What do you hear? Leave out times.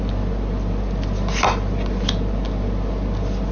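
Glossy tarot cards being handled and laid on a table.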